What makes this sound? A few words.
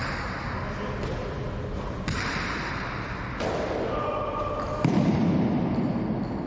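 jai alai ball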